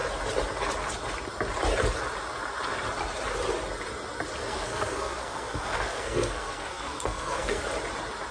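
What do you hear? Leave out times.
Wooden spoon stirring thick okra soup in a large pot: continuous wet stirring and sloshing, with a few light knocks.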